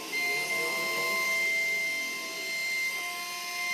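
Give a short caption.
CNC router spindle running with a steady high whine as its bit cuts a carved pattern into a wooden door panel, over the hiss of the cut.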